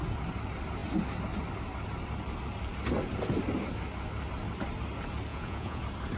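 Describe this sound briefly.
Steady low rumble of an engine running.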